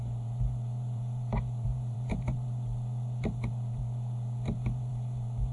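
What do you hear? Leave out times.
Steady low electrical hum on the recording, with about a dozen short, sharp clicks scattered through it from a computer mouse in use.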